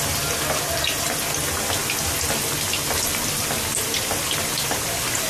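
Battered kachki fish pakoras deep-frying in hot oil: a steady sizzle with scattered small crackles and pops.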